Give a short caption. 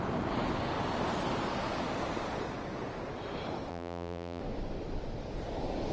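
Sea surf breaking and foaming over rocks and washing up a sand beach: a continuous rushing wash that swells and eases. Wind rumbles on the microphone.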